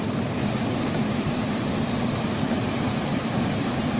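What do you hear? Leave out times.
Waterfall cascading over rocks, a steady, unbroken rush of water.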